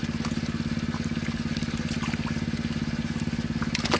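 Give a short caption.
A small engine running steadily at an even, fast-pulsing idle.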